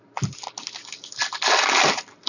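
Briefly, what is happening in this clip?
Foil wrapper of a Panini Prizm football card pack crinkling as it is handled and torn open.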